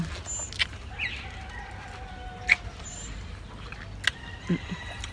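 Wet smacking and sucking of someone eating a soft, ripe fruit straight from the skin, with several sharp lip clicks, the sharpest about two and a half seconds in.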